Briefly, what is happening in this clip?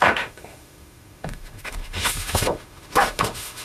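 Light handling sounds of objects being moved on a tabletop.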